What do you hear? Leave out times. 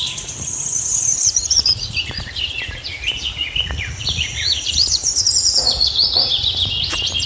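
Several birds singing and calling at once, a dense run of quick chirps and whistles that rise and fall, over an even background noise.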